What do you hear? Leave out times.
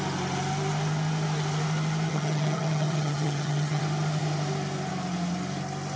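Off-road 4x4's engine running steadily at low revs.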